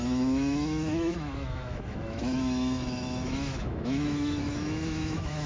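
Two-stroke dirt bike engines running close by: one held at raised revs that dip and climb, falling off briefly about one and a half seconds in and again around three and a half seconds in, while a second engine runs steadily at a lower pitch underneath.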